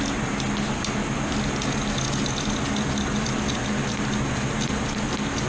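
Small scattered clicks and scrapes of a screwdriver working the screws of a motorized-bicycle kit carburetor, metal on metal, over a steady low hum.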